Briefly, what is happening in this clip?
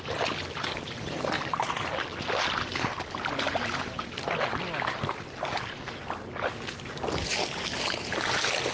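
Footsteps in boots splashing and squelching through shallow marsh water and wet grass, an irregular run of steps.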